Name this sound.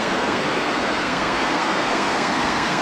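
river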